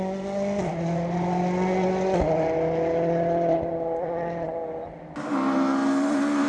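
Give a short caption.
Rally car engines at full throttle, one car after another. Each climbs in pitch through the revs and drops back at every upshift.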